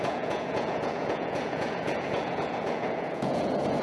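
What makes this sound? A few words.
power hammer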